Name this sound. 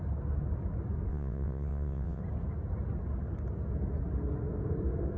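fish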